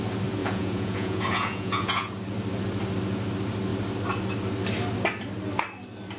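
Offal and udon noodles sizzling steadily on a hot flat-top teppan griddle over a steady low hum. Ceramic bowls and chopsticks clink a few times, about one and a half to two seconds in and again near the end.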